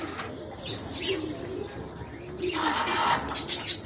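Domestic pigeons cooing, with low, wavering coos throughout. A brief rustling noise rises about three seconds in.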